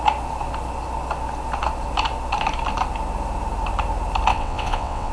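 Typing on a computer keyboard: irregular single keystrokes, with a quicker run of keys about halfway through and another shorter run a little later.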